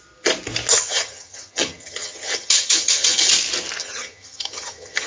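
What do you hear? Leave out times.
Thick, bead-studded slime being squeezed, stretched and folded by hand.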